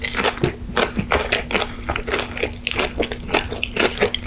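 Close-miked chewing of a mouthful of crusty bread sandwich filled with crispy chicken and onion rings: a steady run of small, faint crunches and crackles.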